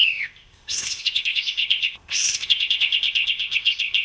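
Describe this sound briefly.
Kapas tembak bulbul singing.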